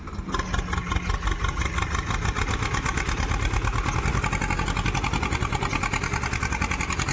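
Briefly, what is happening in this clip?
Tractor diesel engines working hard pulling a trolley. The first engine runs steadily.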